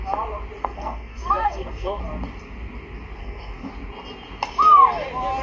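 Voices of cricket players calling out on the field, with one loud shout about four and a half seconds in.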